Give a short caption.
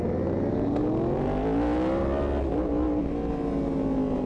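Sportbike engine under way, heard while riding.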